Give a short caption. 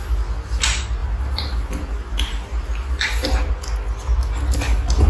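Scattered light clicks and scuffs, with a few sharper ones, from a baby monkey and a puppy play-wrestling on a tiled floor, over a steady low rumble.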